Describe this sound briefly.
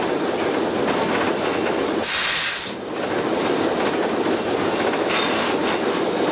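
Air horn of an MLW S-12 diesel switcher sounding a multi-note chord.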